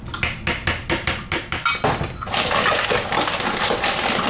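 A plastic measuring cup knocked rapidly against the rim of a plastic mixing bowl to shake out pancake mix, about ten quick taps, followed by a steadier rustling and rattling of the ring of measuring cups as more mix is scooped from the box.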